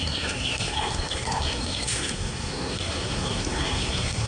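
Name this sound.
chirping animal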